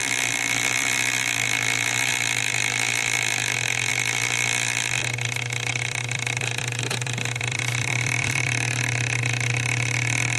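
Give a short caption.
Lindberg HO-scale switcher locomotive running slowly on track, its motor and worn reduction gears whirring over a steady low hum. The whir swells several times, rising and falling in pitch.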